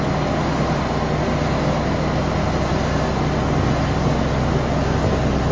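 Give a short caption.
A steady low ambient drone with held bass tones under a noisy hiss.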